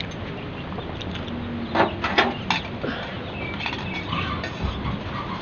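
A few light clinks and knocks of steel kitchen utensils and spoons, with faint bird chirps in the background from about three seconds in.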